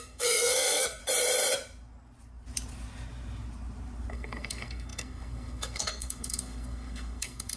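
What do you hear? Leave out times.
Three short, loud blasts of a compressed-gas duster can blowing debris out of a spark plug well on a B58 engine. After them come scattered light metallic clicks of a socket and extension being worked on the plug.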